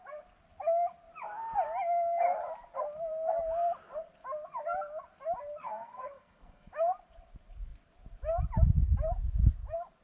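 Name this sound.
dogs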